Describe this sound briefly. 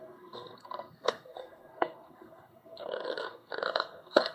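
Cardboard box of 2019 Topps Series 1 baseball cards being handled and its top flap worked open by hand: scattered soft taps, clicks and brief rustles of fingers on cardboard.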